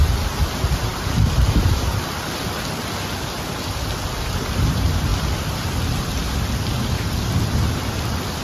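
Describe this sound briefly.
Heavy downpour hissing steadily as it splashes onto flooded pavement, with a few short low rumbles scattered through it.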